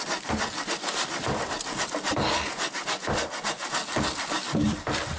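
A hand saw cutting through a thick log in quick back-and-forth strokes, about three a second.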